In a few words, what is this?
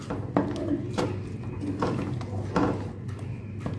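spatula stirring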